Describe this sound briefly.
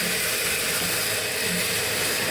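Model train running along the layout's rails: a steady mechanical whir and rumble of the model locomotive's motor and wheels on the track.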